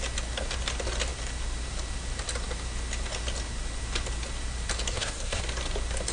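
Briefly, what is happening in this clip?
Typing on a computer keyboard: scattered, irregular key clicks, over a steady low electrical hum.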